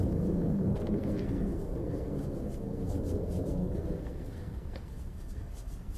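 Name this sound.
paint roller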